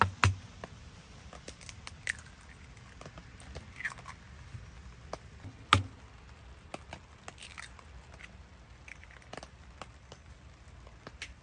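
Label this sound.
egg beating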